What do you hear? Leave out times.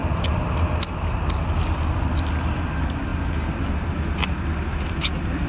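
A person chewing and sucking on boiled octopus tentacle, with scattered short wet mouth clicks. A steady low rumble runs underneath.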